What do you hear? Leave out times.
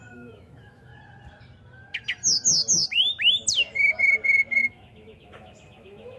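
Brown-chested jungle flycatcher singing in fluting whistled phrases.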